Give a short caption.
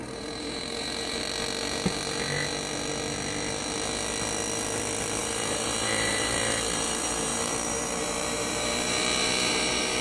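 Power-assisted engraving graver buzzing steadily as it cuts into a pewter chalice.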